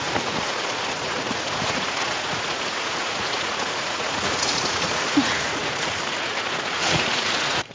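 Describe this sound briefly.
Heavy rain pouring down in a dense, steady hiss.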